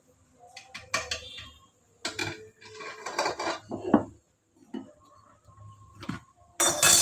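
A metal skimmer clinks and knocks against an aluminium kadai and utensils as a fried bhatura is lifted out of the oil and set aside, with scattered light taps and a few brief metallic rings. A short loud rustling burst comes near the end.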